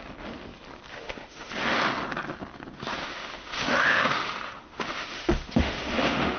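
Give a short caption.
Soapy bath sponges squeezed again and again by rubber-gloved hands.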